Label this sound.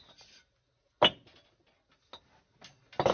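impacts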